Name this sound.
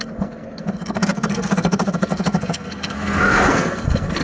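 traffic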